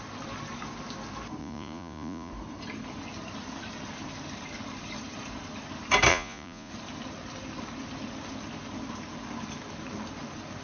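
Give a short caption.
A covered pot of pinakbet vegetables simmering, with a steady bubbling.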